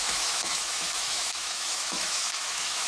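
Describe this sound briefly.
Garlic scapes sizzling in oil and seasoning in a frying pan while being stirred with a wooden spoon, with a steady hiss and frequent light clicks and scrapes of the spoon against the pan.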